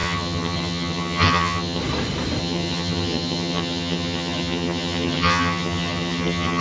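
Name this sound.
steam train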